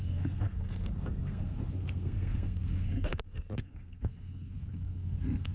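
An outrigger fishing boat's engine running with a steady low drone. It dips briefly about three and a half seconds in, with a couple of knocks, then comes back up.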